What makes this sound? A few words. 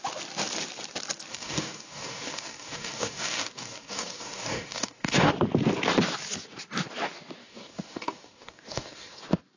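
plastic wrapping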